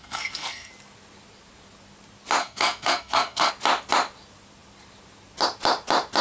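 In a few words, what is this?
rapping bar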